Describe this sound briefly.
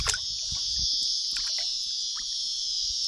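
Water splashing and sloshing around a Murray cod held by hand in the shallows while it is revived for release.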